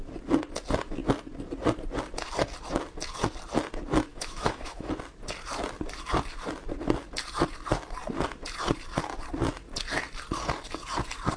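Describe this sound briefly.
Freezer frost being chewed close to a clip-on microphone: continuous rapid crunching of packed ice crystals between the teeth.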